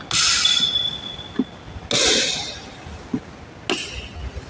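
Plastic rocker light switches being flipped by hand: three sharp clicks about two seconds apart, each with a short fading hiss after it, as the one lamp is switched on and off from different switches. A faint high whine is heard between the first two clicks.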